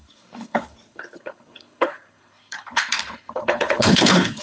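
An apartment entrance door and its lock being handled: scattered clicks and knocks, then a louder thump about three and a half seconds in.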